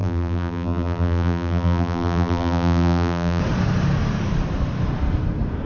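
City street traffic noise with a low engine hum; a vehicle passes, swelling about halfway through and easing off near the end.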